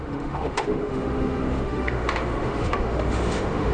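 Wok heating oil on a portable gas stove: a steady low rush with a faint hiss, broken by a few light clinks of kitchen utensils.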